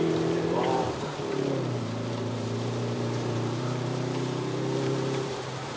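Hyundai Veloster N's turbocharged four-cylinder engine heard from inside the cabin, its revs dropping about one to two seconds in as the car slows, then running steadily at low revs. Rain and wet-tyre noise run underneath.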